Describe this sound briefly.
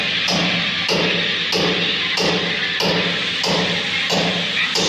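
N700-series Shinkansen bullet train pulling slowly into the platform.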